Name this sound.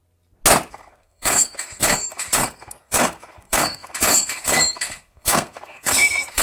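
pistol gunshots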